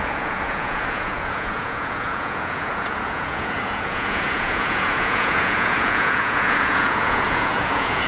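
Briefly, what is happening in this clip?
Boeing 777-300ER on final approach.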